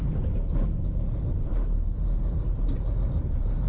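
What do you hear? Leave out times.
1983 Mack cabover semi's diesel engine running under way, a steady low rumble heard from inside the cab, with scattered small knocks and rattles.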